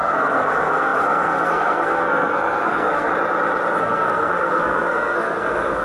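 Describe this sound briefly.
Radio-controlled model truck driving, a steady, unbroken drone of motor and drivetrain.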